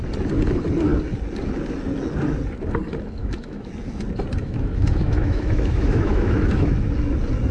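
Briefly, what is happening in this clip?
Mountain bike rolling over a dirt singletrack trail.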